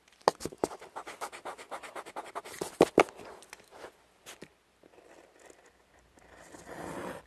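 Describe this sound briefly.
Pencil scratching across paper in short, irregular strokes and ticks.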